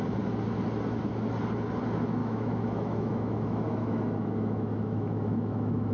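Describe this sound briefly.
2001 Mazda MX-5's 1.8-litre four-cylinder engine with a Jetex Fortex sport exhaust, heard from inside the car while driving, with a steady drone.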